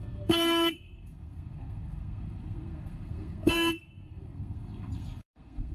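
TVS Ronin 225's single electric disc horn sounding twice in short, steady-pitched beeps, the first about half a second in and the second about three and a half seconds in, the second a little shorter.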